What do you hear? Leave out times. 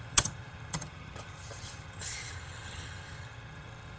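Typing on a computer keyboard.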